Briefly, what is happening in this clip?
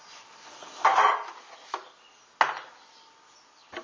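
Handling sounds from a foam model-plane fuselage with newly fitted wire landing gear being moved about on a table.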